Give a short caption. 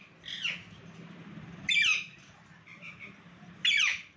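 Caged Alexandrine parakeets squawking: about sixteen short, loud, harsh calls at irregular intervals, some in quick pairs.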